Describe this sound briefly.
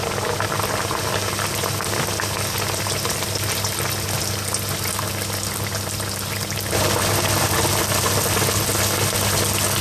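Lihapiirakka, yeast-dough hand pies filled with mince and rice, deep-frying in hot oil in a stainless steel pan.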